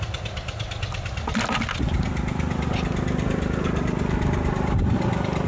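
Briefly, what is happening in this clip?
Short plastic clicks and knocks as eels are shaken out of a PVC pipe trap and its plastic bottle funnel into a plastic bucket, over a steady low rumble.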